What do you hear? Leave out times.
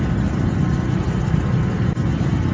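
Large open fire burning with a steady low rumble and dense crackle.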